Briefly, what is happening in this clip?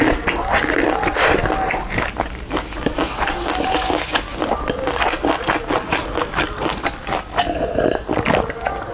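Close-miked biting and chewing of cooked black waxy corn on the cob, with many sharp crunches and wet mouth clicks as the kernels are bitten off and chewed.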